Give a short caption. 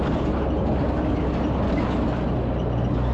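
Semi truck's diesel engine running steadily under way, with a low drone and a steady hum.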